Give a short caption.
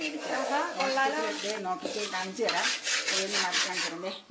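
Wooden spatula stirring dry rice flour in an aluminium pot, scraping against the pot's sides and bottom as the flour is roasted, with a woman talking over it.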